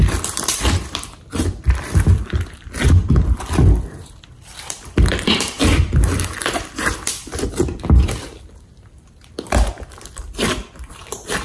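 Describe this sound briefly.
Hands squeezing, stretching and kneading a large lump of glossy slime in a glass dish: irregular squishing and sticky clicking as the slime is pressed, pulled apart and folded.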